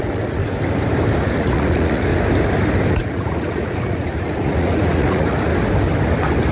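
Lake water sloshing and lapping around a person wading waist-deep while handling a cast net in the water, with one sharp click about two and a half seconds in.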